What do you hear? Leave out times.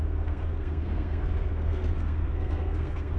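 Steady, loud low engine drone with a constant hum.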